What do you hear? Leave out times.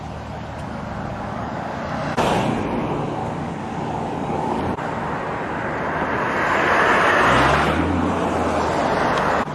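Road traffic: several cars pass along the highway one after another, each a swelling and fading rush of tyre and engine noise over a steady background hum, with a few abrupt jumps in level.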